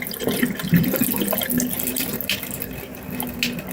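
Tap water running faintly into a sink basin while rice is being rinsed, with scattered small splashes and drips.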